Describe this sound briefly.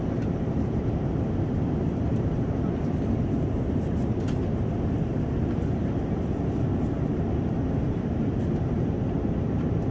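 Steady, loud cabin noise of a Boeing 787-9 airliner, the rumble of its engines and the airflow heard from a window seat, with no change in level.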